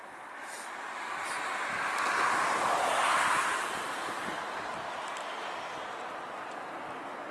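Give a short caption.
Jet engine noise from a Ryanair Boeing 737-800 moving along the runway.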